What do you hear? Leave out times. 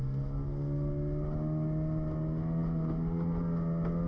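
Yamaha Enduro 40 hp two-stroke outboard motor running at high throttle, driving a small boat at speed.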